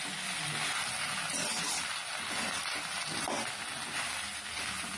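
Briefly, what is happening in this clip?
Boiled macaroni and sautéed vegetables being stirred and tossed in a hot frying pan with a metal spoon: a steady sizzle with the spoon scraping through the food, and several sharp knocks of the spoon against the pan.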